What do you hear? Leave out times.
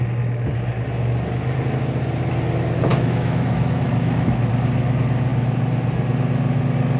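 Costway twin-tub washer's spin-dryer motor spinning its basket back up after the lid is closed.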